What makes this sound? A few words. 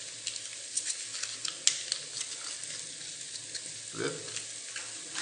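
frying food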